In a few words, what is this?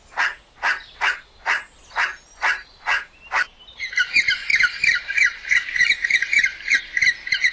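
animal calls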